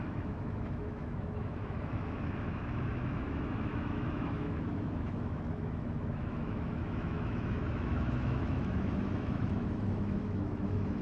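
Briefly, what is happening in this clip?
Low, steady engine drone from the machinery of an inland cargo ship working its deck crane to lift a car.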